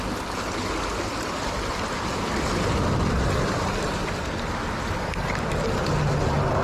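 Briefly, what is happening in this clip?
River water rushing steadily, with low rumbles coming and going.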